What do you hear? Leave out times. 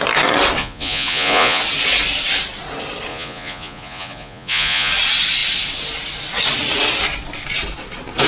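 Mr. Hobby airbrush spraying paint in bursts of hiss as the trigger is pressed and released, with short quieter pauses between passes.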